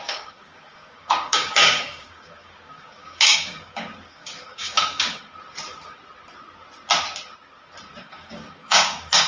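Sharp plastic clicks from a two-gang wall switch and its snap-on cover plate being pressed and handled, coming in clusters of two or three, about a dozen in all.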